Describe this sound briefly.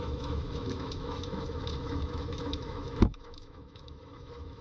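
Underwater sound picked up by a submerged camera: a steady low rumble with a faint hum of steady tones and scattered crackling clicks.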